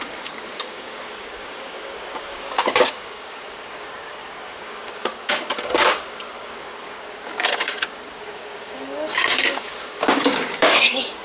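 Scattered sharp clicks and clatters of kitchen handling, about seven over the stretch and thickest near the end, over a steady faint hiss.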